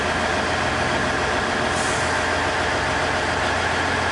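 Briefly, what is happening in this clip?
Diesel engine of a stationary KiHa 110 series railcar idling steadily close by.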